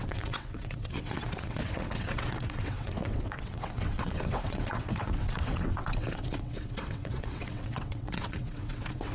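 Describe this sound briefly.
Blue-dyed gym chalk crushed and crumbled between bare hands: a dense, uneven run of powdery crunching packed with sharp little crackles as blocks and chunks break apart.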